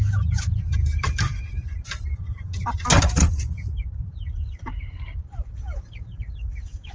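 Silkie chickens clucking softly in short scattered calls. A few sharp rustling knocks come from the birds moving in the coop, the loudest about two and a half seconds in.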